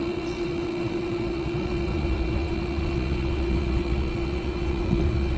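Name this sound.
electric motor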